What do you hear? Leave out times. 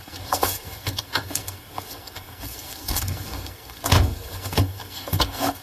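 Handling noise from a Lenovo IdeaPad laptop's plastic case being moved, closed and opened: scattered clicks, taps and rubbing.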